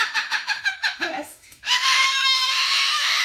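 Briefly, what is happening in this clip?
Cockatoo calling.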